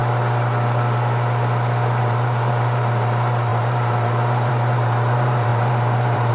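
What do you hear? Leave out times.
Small metal lathe running at a steady speed with a constant motor hum as a tailstock drill is fed into a white Delrin part.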